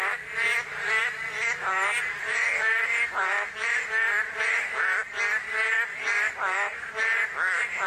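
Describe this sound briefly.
A dense chorus of boreal digging frogs (Kaloula borealis) calling at a breeding pool, many overlapping calls repeating rapidly.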